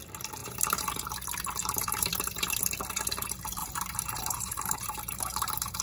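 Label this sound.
water tap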